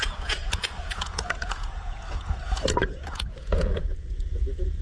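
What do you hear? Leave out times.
Shallow sea water gurgling and sloshing around a camera held just under the surface, with a low rumble and many sharp clicks and knocks.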